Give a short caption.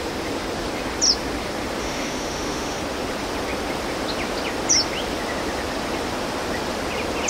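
Steady hiss of natural background ambience.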